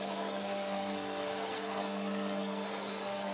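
Bissell PowerForce Helix upright vacuum cleaner running steadily: a steady motor hum with a high thin whine over the rush of air. The vacuum has just been reassembled and is being run to check that the brush roll turns and that it has good suction.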